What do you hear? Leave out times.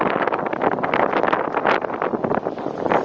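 Wind buffeting the microphone in uneven gusts, a rough rushing noise with frequent crackling pops.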